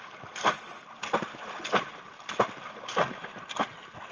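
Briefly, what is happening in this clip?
Bamboo cone fish traps being plunged again and again into shallow flood water.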